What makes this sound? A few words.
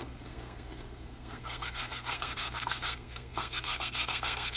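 toothbrush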